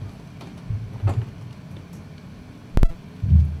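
Microphone handling noise: a handheld microphone taken up, giving one sharp loud thump about three seconds in and a brief low rumble after it, with a few faint low knocks before.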